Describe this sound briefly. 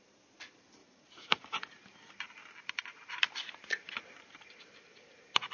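Handling noise.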